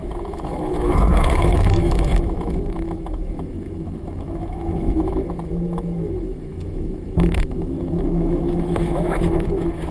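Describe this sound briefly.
Wind rushing and buffeting over a GoPro camera mounted on a flying tube kite's center strut.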